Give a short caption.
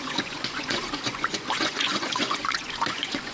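Rapid, sharp strokes of a large knife chopping and shaving a bamboo pole, in quick runs with short pauses.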